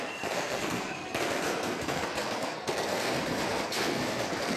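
A string of firecrackers going off in a loud, rapid, nearly unbroken crackle, with short lulls about a second and a half and about three seconds in.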